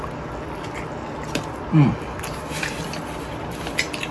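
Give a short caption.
A person chewing a mouthful of chicken sandwich with the mouth closed: faint, scattered wet mouth clicks and smacks.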